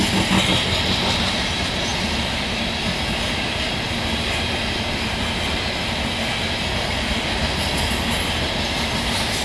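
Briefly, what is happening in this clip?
CSX coal train's hopper cars rolling past: a steady rumble and clickety-clack of steel wheels on the rail.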